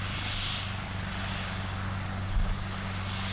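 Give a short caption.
AgustaWestland AW139 twin-turboshaft helicopter running steadily.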